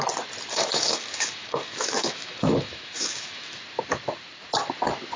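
Trading cards and a card pack being handled: a run of irregular sharp taps and clicks with short crinkly rustles of card stock and pack wrapper.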